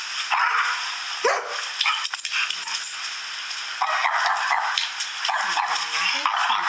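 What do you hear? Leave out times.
A Doberman barking repeatedly in reply to recorded dog barking played back on a laptop, the live and recorded barks overlapping.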